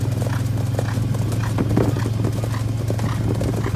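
Three horses cantering on a paved lane, their hooves clip-clopping in a quick, uneven patter over a steady low hum.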